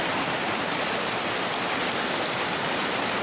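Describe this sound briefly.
Steady rush of a mountain stream flowing close by.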